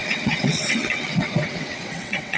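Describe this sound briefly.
Train wheels clattering over rail joints and points as trains move across the tracks: an irregular run of knocks and thumps over a steady rumble, with a faint steady whine.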